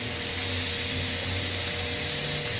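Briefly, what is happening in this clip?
TIG welding arc burning steadily as the torch cup is walked along the joint, a constant buzzing hum with hiss over it.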